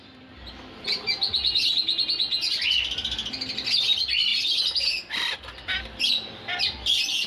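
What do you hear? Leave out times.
Many caged parrots chirping and squawking, with short calls overlapping almost without pause.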